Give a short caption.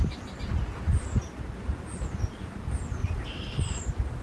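Wild songbirds calling.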